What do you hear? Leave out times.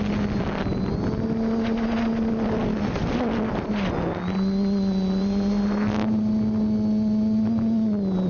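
DJI F450 quadcopter's E300 brushless motors and propellers buzzing in flight, heard up close from a camera on the frame.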